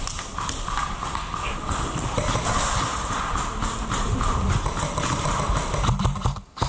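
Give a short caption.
Footsteps on a concrete floor scattered with rubble.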